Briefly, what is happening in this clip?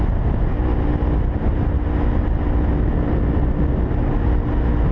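Kawasaki Ninja 250R's parallel-twin engine running at a steady highway cruise, mixed with wind and road rush. The engine note holds steady.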